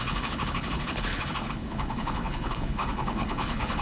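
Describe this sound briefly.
Colored pencil shading on toned paper: a faint, continuous scratching of quick, short strokes as the pupil is worked darker.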